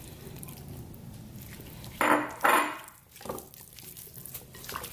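Diced tomatoes tipped from a container into a glass bowl of seasoned beef ribs, with two short clatters of dishware a little past two seconds in, then soft wet squelching as hands mix the meat and marinade.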